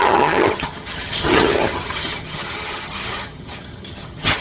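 A zipper being pulled shut on a soft insulated carrying bag, a short zip in the first second, then a fainter rustle of the fabric. A single soft click or knock comes near the end.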